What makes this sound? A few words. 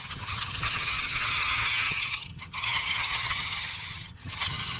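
concrete edger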